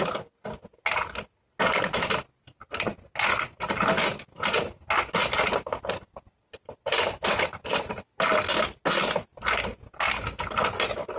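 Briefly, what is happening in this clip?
Empty plastic drink bottles strung on a wire clattering and rattling as a dog noses and spins them, with the dry treats inside rattling.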